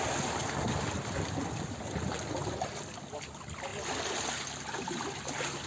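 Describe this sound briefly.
Small waves washing onto a sandy beach.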